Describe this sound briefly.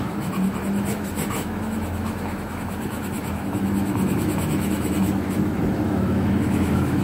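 Watercolour pencil scratching across textured watercolour paper as it shades in colour with continuous back-and-forth strokes.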